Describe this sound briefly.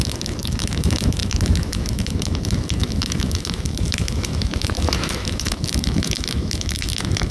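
A pile of sneakers burning in an open fire: flames crackling with frequent irregular sharp pops and snaps over a steady low rushing noise.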